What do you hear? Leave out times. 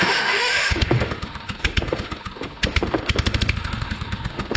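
Onan BF43M flat-twin engine with no muffler fitted.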